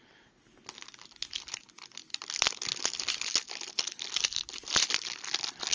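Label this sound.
foil wrapper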